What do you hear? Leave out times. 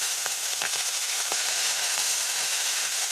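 Small fish being rinsed by hand in a basin of water in a steel sink, with splashing and bowl handling.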